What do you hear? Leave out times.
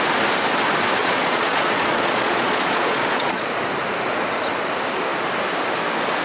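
Ocean surf: a steady rush of waves breaking and washing over rocks and sand. Its level and tone change abruptly several times.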